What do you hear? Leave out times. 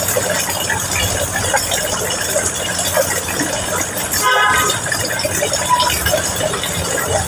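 A thin stream of water from a hose pipe falling into a garden fish pond, trickling and splashing steadily.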